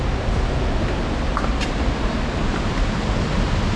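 Steady rushing roar of a waterfall: an even, unbroken noise, heaviest in the low end.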